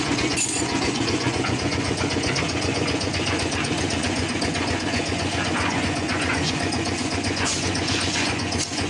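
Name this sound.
concrete mixer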